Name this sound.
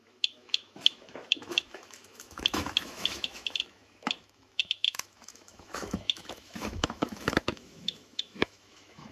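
Geiger counter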